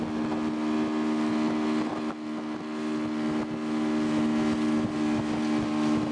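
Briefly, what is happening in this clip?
Motorboat engine running at a steady throttle while towing, over the rush of the wake and wind.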